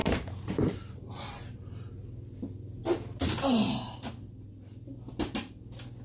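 Rough-and-tumble play-wrestling: short grunts and yelps with falling pitch, and several thumps and knocks of bodies hitting the floor, the loudest about half a second in.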